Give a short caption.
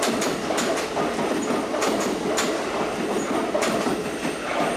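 Train made up of an EF210 electric locomotive hauling new Sagami Railway 21000-series EMU cars, passing close by with a steady rumble and many sharp wheel clicks over rail joints.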